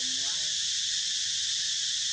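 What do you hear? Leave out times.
A steady, high-pitched drone of calling insects, holding at an even level without a break.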